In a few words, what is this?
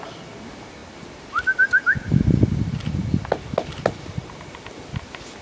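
dog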